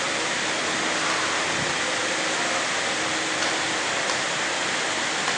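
Steady, even noise of air-cooling equipment running, with a few faint light clicks from about halfway on.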